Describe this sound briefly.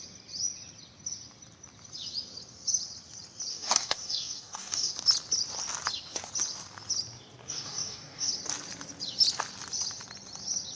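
A flock of small birds chirping: many short, high chirps overlapping almost without pause, with scattered clicks from handling or footsteps.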